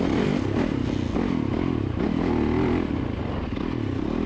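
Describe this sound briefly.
Yamaha YZ dirt bike engine running on a woods trail, the throttle opening and closing as the bike is ridden, heard close up from the rider's seat.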